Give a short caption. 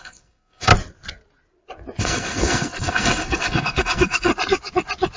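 A hatchet chopping a dead log for firewood.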